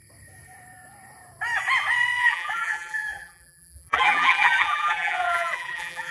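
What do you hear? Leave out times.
Gamefowl roosters crowing, four crows in all.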